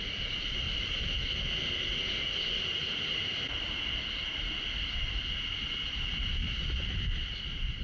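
Chorus of spring cicadas (haruzemi) singing: a steady, high-pitched drone that cuts off suddenly near the end.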